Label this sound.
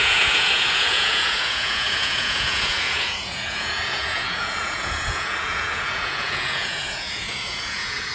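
radio static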